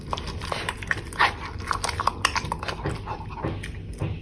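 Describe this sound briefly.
A mini bully dog eating raw food from a stainless steel bowl: repeated chewing and crunching with many short clicks.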